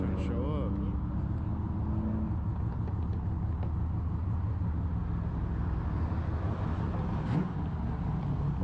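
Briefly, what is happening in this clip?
A car engine idling steadily, with people talking nearby.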